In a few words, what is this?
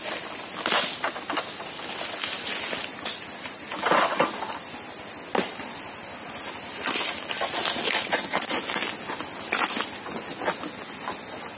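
pole sickle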